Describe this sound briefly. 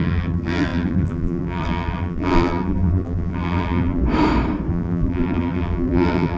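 A person's breathing close to the microphone.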